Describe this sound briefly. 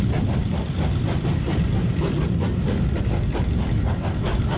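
An engine running steadily.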